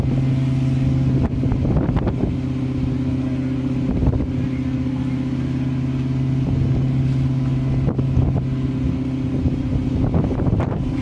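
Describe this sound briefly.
Fire engine's diesel engine running steadily at a constant pitch, with wind noise on the microphone and occasional knocks.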